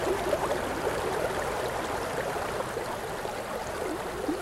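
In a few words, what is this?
river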